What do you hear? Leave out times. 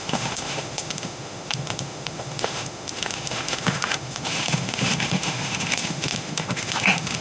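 Wood campfire burning with large flames, crackling with many irregular sharp pops.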